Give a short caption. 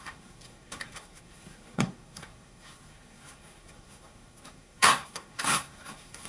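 Sharp clicks, taps and light scrapes of metal and plastic parts handled by hand as the metal shield over the memory slots of a Dell Inspiron 23 all-in-one is unclipped and lifted off. The clicks come singly and in small clusters.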